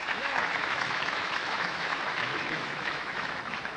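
Audience applauding: steady, dense clapping that breaks out at once and carries on throughout, with voices faintly beneath it.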